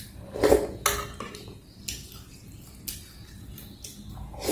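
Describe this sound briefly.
Close-miked eating: chopsticks and a fork clicking against a glass bowl as rice vermicelli noodles are lifted.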